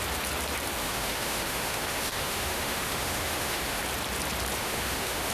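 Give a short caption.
Steady medium rainfall: an even hiss of rain with many fine ticks of individual drops striking a surface.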